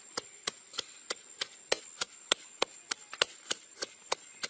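Pestle pounding red chillies in a mortar: sharp, evenly spaced knocks, about three a second.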